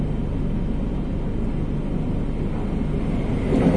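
Steady low rumble of a Madrid Metro train running, heard from inside the carriage. Near the end a louder rush swells as another train passes close by the window.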